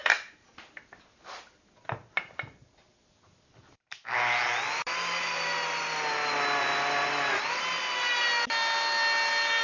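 A few light knocks as the spacer block and tool are set against the workpiece. Then, about four seconds in, a Lamello Zeta P2 slot cutter's motor spins up with a rising whine and runs steadily, plunge-cutting P-System connector slots in the wood, with a brief sag in pitch partway through.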